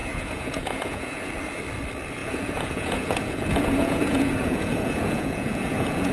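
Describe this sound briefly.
Mountain bike rolling down a dirt trail.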